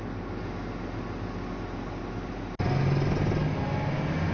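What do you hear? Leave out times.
A steady noise.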